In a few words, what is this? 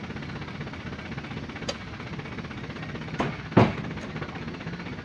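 truck bed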